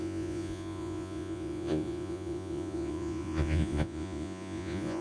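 Steady machine hum from the running service truck, a strong single pitch over a lower drone, with a quick cluster of clicks and knocks about three and a half to four seconds in.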